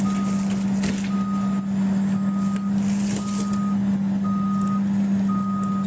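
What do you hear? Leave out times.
Komatsu PC400LC excavator's diesel engine running steadily while its bucket crushes a boat hull, with bursts of crackling and crunching.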